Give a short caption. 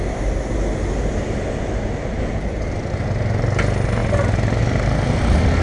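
Helmet-camera microphone on a moving bicycle picking up wind rumble and city traffic, with motorcycles running just ahead.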